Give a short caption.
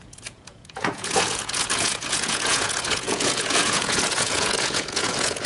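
Clear plastic bag crinkling and rustling almost without let-up as hands pull it open and off a foot pedal.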